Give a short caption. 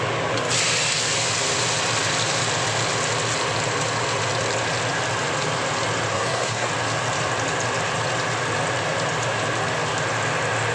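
Hot oil sizzling loudly in a wok as a thin pancake fries.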